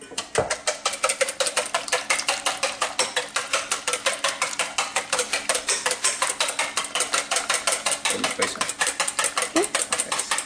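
Wire whisk beating eggs and milk in a stainless steel bowl: rapid, steady metallic clinking at about five strokes a second, starting about half a second in after a single knock.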